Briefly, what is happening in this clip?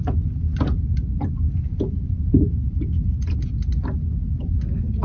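Shakespeare ultralight spinning reel being cranked while playing a hooked redfish, giving irregular clicks and ticks over a steady low rumble.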